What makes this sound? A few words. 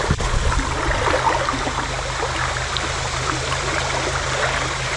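river water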